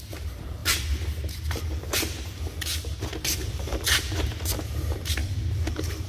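Footsteps scuffing on the gritty concrete floor of a storm drain tunnel, an uneven slow walk with a step about every second, over a steady low rumble.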